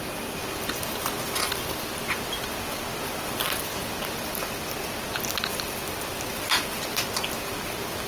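Ragdoll cat gnawing at the edge of a carpet rug: scattered soft crunches and clicks of teeth on the pile, with two sharper ones about half a second apart near six and a half seconds in.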